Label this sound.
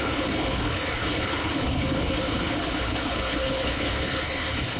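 power tool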